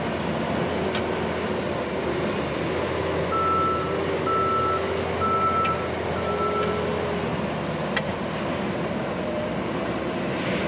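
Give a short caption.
Hyundai compact track loader's diesel engine running steadily while it grades dirt.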